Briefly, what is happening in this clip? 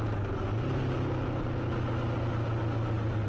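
Honda CBR500R's parallel-twin engine running on the move, its pitch rising and falling as the throttle is worked through the bends.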